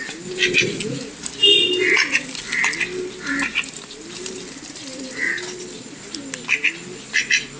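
Domestic ducks giving faint, short, low calls over and over, with scattered light clicks.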